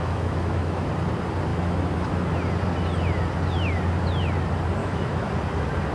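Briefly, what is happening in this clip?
Diesel freight locomotive approaching slowly.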